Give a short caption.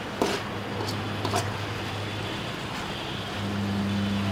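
A metal spatula scraping and knocking against an aluminium kadai as chicken pieces are stirred and fried, giving scattered sharp clicks and scrapes over a light sizzle and a steady low hum.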